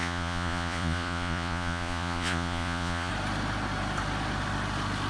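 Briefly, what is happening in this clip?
Diesel engine of a heavy rail-recovery crane running steadily as it lifts a derailed tank car, with a few sharp knocks at intervals.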